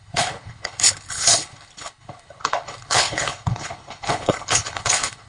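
A boxed set of washi tape rolls being handled and opened by hand: scattered rustles, crinkles and light clicks of cardboard and plastic packaging, coming in irregular short bursts.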